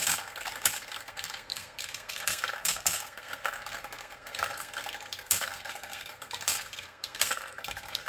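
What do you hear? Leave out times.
Glass marbles clicking and clattering as they roll and drop through a plastic marble run.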